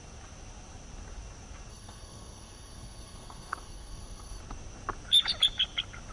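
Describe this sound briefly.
Bald eagles giving their alarm chatter.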